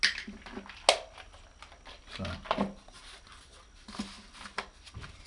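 Handling sounds: sharp clicks from a small plastic accessory case being handled and set down on the bench, the loudest about a second in, then paper rustling as the operating manual is picked up and leafed through.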